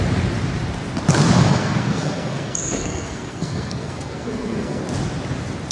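Futsal ball being kicked and thudding on a wooden gym floor, with one sharp kick about a second in and a brief high squeak a little later, all echoing in the hall.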